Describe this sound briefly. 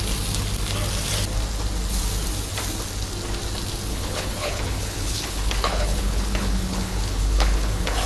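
Besan- and rice-flour-coated drumstick pods sizzling steadily as they shallow-fry in oil in a flat pan.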